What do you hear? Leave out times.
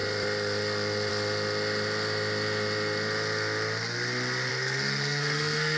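Johnson Sea-Horse two-stroke outboard motor running under way.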